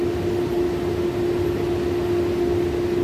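Steady machinery hum of running HVAC equipment, with one steady mid-pitched tone over a low rumble.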